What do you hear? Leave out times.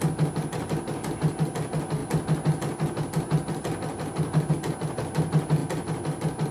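CNY portable computerized embroidery machine stitching a design at a rapid, even rhythm, needle bar and hoop drive running steadily on a test run after repair.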